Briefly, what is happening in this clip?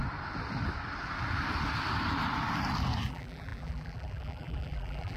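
Jet airliner engine noise, loud and steady, over a fluttering low rumble of wind on the microphone.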